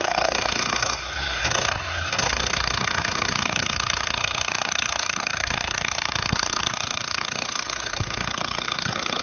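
Makita electric demolition hammer running continuously, its chisel bit hammering into rocky, compacted soil, with a brief break about a second in.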